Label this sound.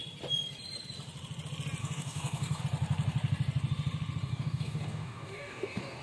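motorcycle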